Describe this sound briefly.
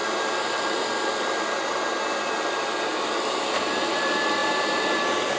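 Miele Scout RX3 robot vacuum cleaner running on carpet: a steady motor whine over a hiss, its pitch and level shifting a little as it moves.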